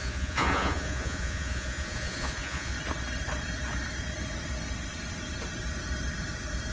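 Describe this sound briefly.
Lit burner of a Coleman 413G white-gas camp stove hissing steadily.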